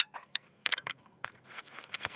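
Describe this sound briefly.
Irregular bursts of rustling and clattering noise with short near-silent gaps: handling noise from a phone jostled while riding an electric bicycle.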